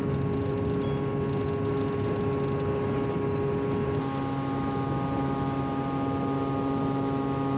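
Engines of the Natchan World high-speed catamaran ferry running, a steady droning hum of several held tones over a rushing noise. The pitch pattern shifts about three and a half seconds in.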